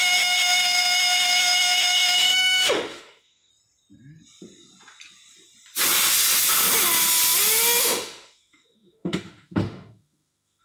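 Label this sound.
air tools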